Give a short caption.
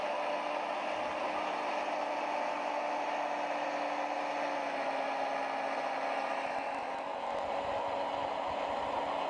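Remote-control model construction vehicle running with a steady engine-like drone, holding an even tone with light clatter.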